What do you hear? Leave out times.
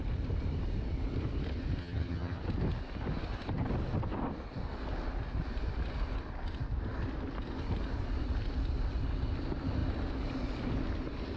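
Mountain bike descending a dirt trail at speed: wind rushing over the camera microphone, with tyre roar on the dirt and the rattle and knocks of the bike over roots and bumps.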